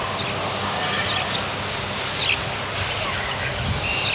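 Open-air ambience: a steady hiss with a few short, high bird chirps, the clearest about four seconds in.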